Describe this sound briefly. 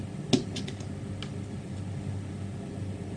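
Sharp little clicks and taps of plastic and metal parts as an airsoft Moscart shell is handled and its base cap fitted by hand.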